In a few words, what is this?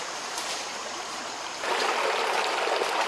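stream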